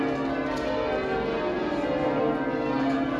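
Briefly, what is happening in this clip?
The ring of twelve heavy church bells at York Minster, cast in 1925, being rung full-circle by a band on the ropes: steady rows of strikes sweeping down in pitch from treble to tenor, one row after another without a break.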